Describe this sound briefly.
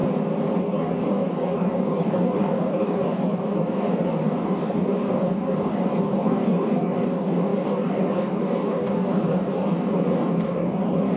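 Airbus A320 cabin noise while taxiing: the engines' steady hum at taxi thrust, heard from inside the cabin, with several steady low tones in it.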